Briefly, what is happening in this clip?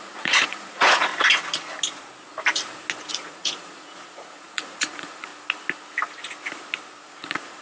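Computer keyboard typing: irregular keystroke clicks.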